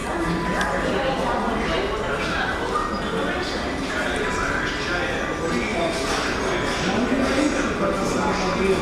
Epicentr, Zaporiz'ke Hwy, . Dnipro, Ukraine - Epicentr [Dnipro]